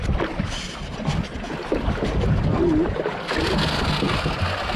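Water lapping and splashing against the side of a small boat, with wind buffeting the microphone and scattered knocks; the splashing hiss grows louder about three and a half seconds in.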